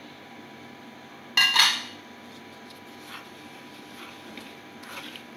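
Semolina being stirred in a metal cooking pan. A utensil clatters once against the pan with a short metallic ring about one and a half seconds in, with a few faint scrapes and taps later.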